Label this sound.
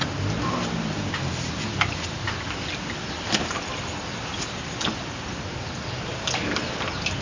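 knife cutting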